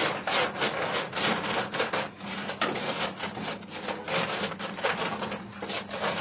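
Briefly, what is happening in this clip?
A hand stirring salt-coated almonds on a baking tray during oven roasting: the nuts rattle and scrape against the tray and each other in quick, continuous strokes.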